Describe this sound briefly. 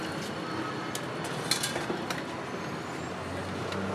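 Steady road traffic noise.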